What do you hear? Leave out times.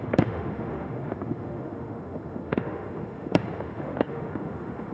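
Fireworks display.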